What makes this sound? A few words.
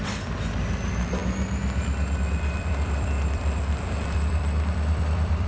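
diesel locomotive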